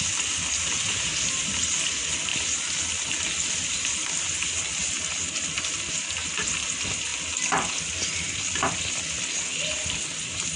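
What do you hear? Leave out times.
Beaten egg and chicken mixture poured over potato slices sizzling steadily in oil in a frying pan, while a wooden spatula spreads it.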